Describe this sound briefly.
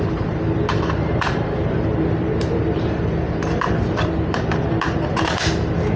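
Scattered plastic clicks and knocks from a cordless drill and its battery pack being handled, as the spent battery is swapped, over a steady low hum.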